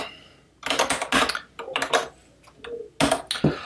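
Computer keyboard keys clicking in a few short, scattered groups of keystrokes.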